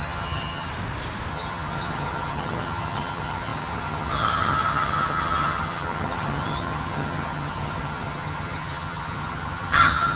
Chemin du Bout den Bas, La Baleine, QC, Canada - Isle-aux-Courdes, Forest, Amb
Ambiance, stereo, Semi-Forest
Capitale-Nationale, Québec, Canada, 1 July 2021